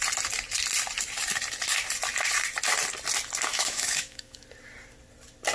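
Foil wrapper of a Pokémon trading card booster pack crinkling and tearing as it is pulled open, for about four and a half seconds; then one short click near the end.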